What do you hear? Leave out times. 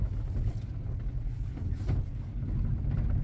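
Inside a vehicle driving on a rough dirt road: a steady low rumble of engine and tyres on the unpaved surface, with the cabin shaking over the bumps.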